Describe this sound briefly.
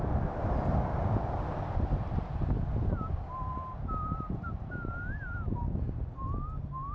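Wind rushing and buffeting over the microphone of a moving bike-mounted camera, with a steady rumble of road noise.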